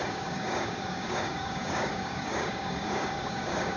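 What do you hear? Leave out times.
GUR-iS PSR-900 polyethylene bag-making machine running.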